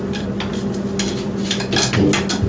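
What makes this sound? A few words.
cat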